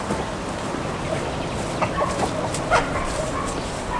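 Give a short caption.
Chickens clucking faintly in short, scattered calls.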